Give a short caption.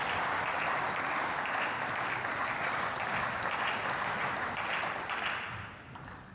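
A group of parliamentarians applauding.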